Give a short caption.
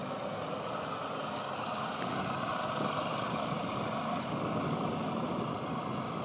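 Boat outboard motor running.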